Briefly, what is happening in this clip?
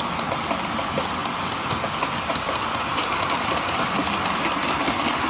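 OO gauge model trains running along the layout's track.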